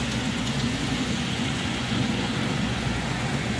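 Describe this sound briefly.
Model train locomotives running on the layout's track.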